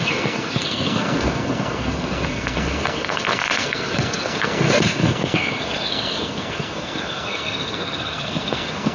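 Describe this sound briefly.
A chorus of songbirds chirping and trilling over a faint steady outdoor background.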